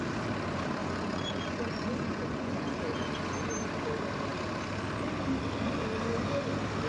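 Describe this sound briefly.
Engines of military vehicles driving slowly past on a dirt track, a steady engine drone with a held tone.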